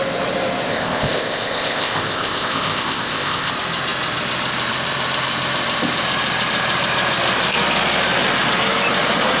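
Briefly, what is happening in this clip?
Valtra tractor's diesel engine running as the tractor drives off and comes back, growing steadily louder as it approaches.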